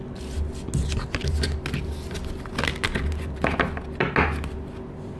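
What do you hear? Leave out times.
Tarot cards being gathered up off a wooden table and handled: scattered soft taps and slides of card stock, the sharpest late on.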